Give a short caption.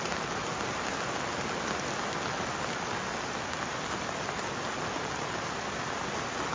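Steady thunderstorm rain falling, an even hiss that holds the same level throughout.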